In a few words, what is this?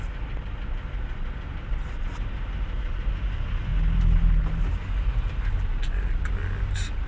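car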